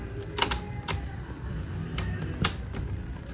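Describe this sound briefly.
Handling noise from a hand-held phone: a few irregular clicks and knocks over a low steady hum.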